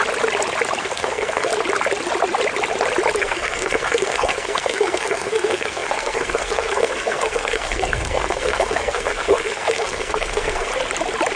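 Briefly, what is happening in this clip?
Water running steadily through a channel cut in a mud bank and spilling into a fish-trap pit, a continuous rushing and splashing with many small spatters.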